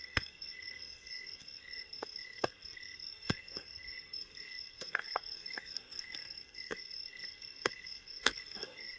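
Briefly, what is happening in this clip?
Crickets chirping in a steady, pulsing chorus, over sharp irregular knocks of wood being chopped by hand.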